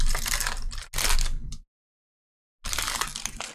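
Foil wrapper of a Panini Prizm football card pack being torn open, crinkling and crackling for about two seconds. A shorter rustle follows near the end.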